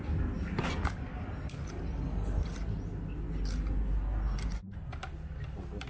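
Metal spoon and fork clinking and scraping against a ceramic bowl while tossing and scooping cucumber pieces, a sharp clink every second or so. A steady low rumble runs underneath and cuts off suddenly about four and a half seconds in.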